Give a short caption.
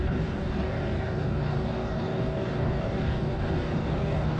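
Adventure motorcycle engine running steadily under way, over a constant haze of wind and road noise.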